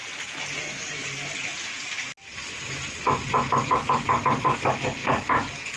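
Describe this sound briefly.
Kitchen knife chopping ivy gourds on a wooden cutting board.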